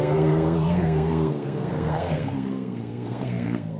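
Dirt bike engines revving hard as motocross bikes race along a dirt track, several engines overlapping with their pitch rising and falling with the throttle. Loudest in the first couple of seconds, easing a little, with an engine revving up near the end.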